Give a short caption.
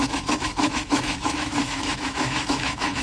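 Stiff-bristled brush scrubbing fast back and forth over a coin in wet, foamy cleaning paste, a steady wet scratching.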